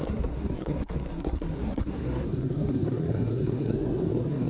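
Motorcycle engines running at road speed, heard from a helmet camera with wind rushing over it. The wind noise drops away about halfway through while the engine note carries on steadily.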